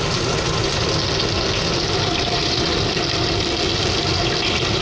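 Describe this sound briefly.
Chicken pieces deep-frying in a pot of hot oil.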